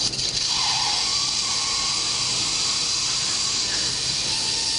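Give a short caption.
Surgical suction tube drawing blood and fluid out of an open ankle-fracture wound.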